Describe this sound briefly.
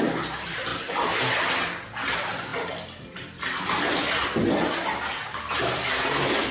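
Water being scooped up and poured over a puppy in a bathtub, splashing irregularly and falling back into the tub.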